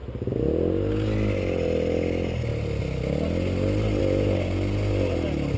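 Dirt bike engine running close by: a rapid idle beat, then from about half a second in it is revved, its pitch rising and falling in repeated swells.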